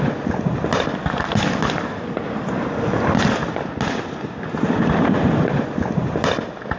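Aerial fireworks shells bursting in an irregular string of sharp bangs, some close together and some a second or two apart.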